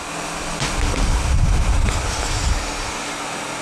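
Handling noise as an egg is lifted out of a plastic incubation tub: a low rumble with a few light clicks about a second in and again near the middle, fading out well before the end.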